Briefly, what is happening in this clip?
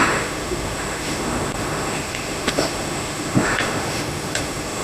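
Ducks quacking.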